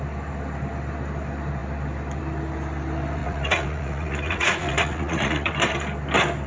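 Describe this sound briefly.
XCMG compact excavator's diesel engine running steadily under working load.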